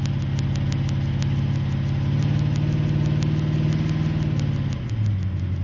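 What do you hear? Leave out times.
Oldsmobile 455 big-block V8 with headers and a 3-inch full exhaust, heard from inside the car while driving.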